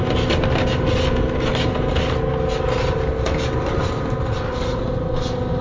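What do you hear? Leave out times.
Steel ribbon mixer with double spiral ribbons, driven by a three-phase gear motor, churning a heavy load of wet sand and soil: a steady motor hum under continuous gritty scraping of the material against the steel trough, with now and then a sharp knock. The loud scraping comes from the rough sand and soil, which holds debris and small stones.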